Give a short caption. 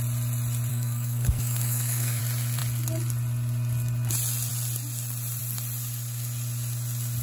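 Rice balls frying in perilla oil over low heat, a steady crackling sizzle from the pan. A steady low hum runs underneath, and a few sharp clicks are heard.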